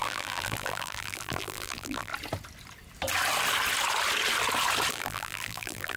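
Water poured from a container into a steel basin of raw chicken pieces, splashing as hands rub and turn the meat in the water. The pour stops briefly about two and a half seconds in, then starts again.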